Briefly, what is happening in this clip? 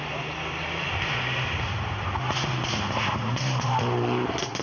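A Mitsubishi Lancer rally car's turbocharged four-cylinder engine revving hard as it drives past on a stage. The pitch climbs and drops again and again through gear changes, and the sound cuts abruptly between separate passes.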